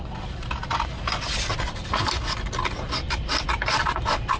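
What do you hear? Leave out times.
Paper and small objects being handled by hand.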